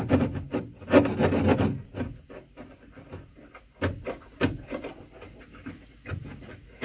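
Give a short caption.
Drywall jab saw cutting through sheetrock by hand: rough rasping back-and-forth strokes.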